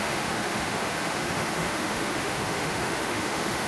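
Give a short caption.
Water of a shallow, rocky stream running over and between stones: a steady, unbroken rush.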